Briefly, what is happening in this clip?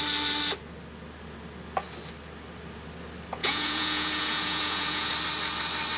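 Small geared electric lift motor of a 1/14-scale RC dump truck raising and lowering the dump bed.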